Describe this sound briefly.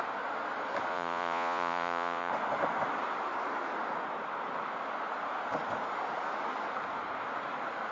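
Tobu 10000-series electric train rolling slowly along the track.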